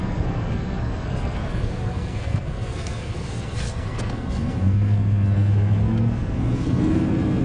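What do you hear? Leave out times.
Car engine and road rumble heard from inside the cabin while driving, steady and low.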